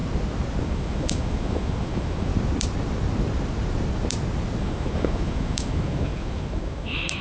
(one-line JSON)
{"title": "Beselich, Niedertiefenbach - electrical fence", "date": "2012-07-01 23:15:00", "description": "an electrical fence produces a sparkover in the moistly grass.\n(Sony PCM D50)", "latitude": "50.45", "longitude": "8.14", "altitude": "251", "timezone": "Europe/Berlin"}